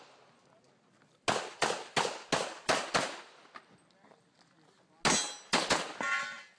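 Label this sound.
pistol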